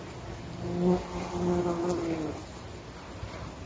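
A bee buzzing faintly as it flies among the flowers: a low hum that comes in about a second in, swells briefly, and fades out a second and a half later with its pitch sagging slightly.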